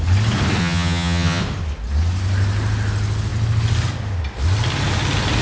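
Off-road rig's engine revving hard as it crawls up a rocky trail, the throttle easing off briefly twice before it pulls again.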